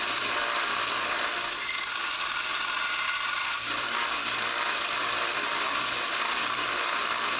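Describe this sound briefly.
Harbor Freight belt sander running while a coil-spring steel chisel is ground against the belt to sharpen its bevel.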